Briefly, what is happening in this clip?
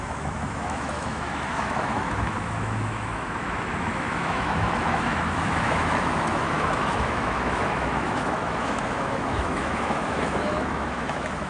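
Outdoor ambience of indistinct background conversation over a steady low hum of vehicle and traffic noise.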